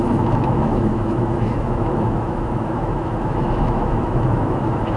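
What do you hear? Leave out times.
Steady road and engine noise from a car cruising at about 100 km/h, heard from inside the cabin.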